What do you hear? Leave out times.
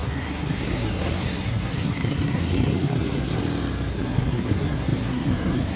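Small motorbike engine running steadily while being ridden, heard from the rider's seat under a continuous rumble of road and air noise.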